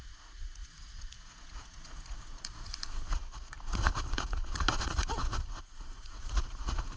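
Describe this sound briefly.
Skis scraping and hissing over snow at speed, with a strong low rumble.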